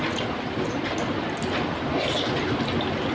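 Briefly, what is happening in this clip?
Rice being mixed by hand on a plate and eaten.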